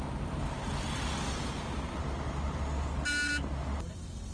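A car moving along a road, heard from inside the cabin: steady engine and road rumble, with one short horn beep about three seconds in. The hiss drops away about four seconds in, leaving the low rumble.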